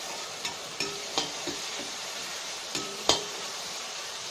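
Tomatoes, onions and green chillies sizzling in hot oil in an iron kadai while a spatula stirs and presses the mixture down, knocking and scraping against the pan. There are about eight sharp knocks, the loudest about three seconds in.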